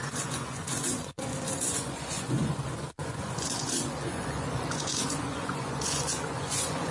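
Kamisori (Japanese straight razor) scraping lathered stubble off the upper lip in about a dozen short, irregular strokes, each a brief crisp rasp.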